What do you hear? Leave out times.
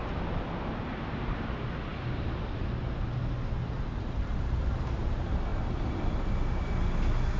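City traffic and road noise heard from a moving bicycle.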